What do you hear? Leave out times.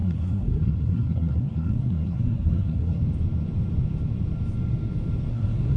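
Steady cabin noise inside a Boeing 777-200ER on approach: a loud low rumble of engines and rushing air, with a thin steady whine running through it.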